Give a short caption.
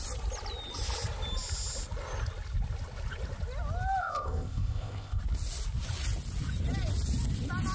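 A horse wading through a muddy reservoir into deep water, the water splashing and sloshing around its legs and body.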